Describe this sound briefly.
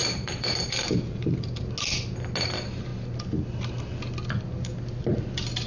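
Light metallic clinks and rattles from a furnace blower motor's steel support arms and band mounting bracket being handled and slid off the motor housing.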